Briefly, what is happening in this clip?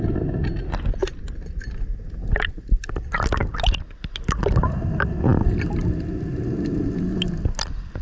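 Water gurgling and sloshing around a spearfisher's action camera, partly heard from underwater, with many irregular sharp clicks and knocks.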